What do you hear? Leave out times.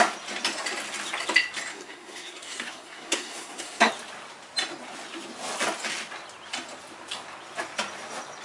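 Hammer blows and knocks breaking apart a clay bloomery furnace stack, with clatter of broken clay and tongs.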